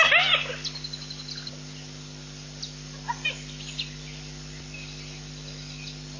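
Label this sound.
birds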